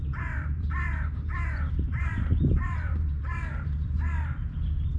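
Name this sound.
crow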